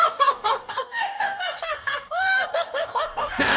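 Two women laughing together, a fast run of short ha-ha notes.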